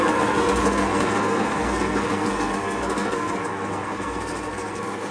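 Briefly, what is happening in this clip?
Benchtop drill press motor running steadily as the bit bores into a plywood table, a steady hum of several tones that slowly gets quieter.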